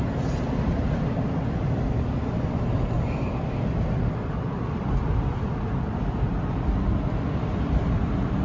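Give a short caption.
Vehicle driving on the road: a steady low rumble of engine and tyre noise.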